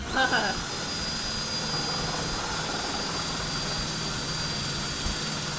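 Cordless drill running steadily at full speed, its bit grinding slowly into the metal skin and foam wall of a drinks cooler, with a steady high whine starting a moment in. The slow going is put down to a bit too blunt at the point.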